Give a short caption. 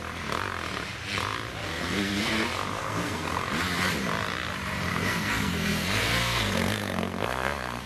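Enduro dirt-bike engines revving hard on a steep climb.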